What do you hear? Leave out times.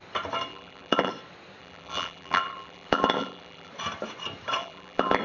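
Rusty iron cylinder liners knocking and clinking with a metallic ring against a four-cylinder generator engine block as they are worked in the bores.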